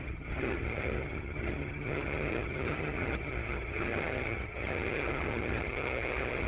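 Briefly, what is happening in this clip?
Street stock dirt-track race car's engine heard from inside the car, running hard at racing speed, its pitch wavering as the throttle is worked. The level dips briefly a few times.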